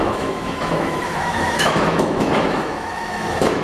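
3 lb full-body spinner combat robot whirring steadily, with several sharp metal-on-metal hits in the second half as the robots collide.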